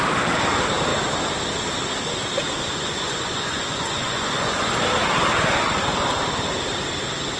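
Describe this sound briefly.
Steady outdoor background noise: a broad hiss with a constant high thin whine, swelling a few times.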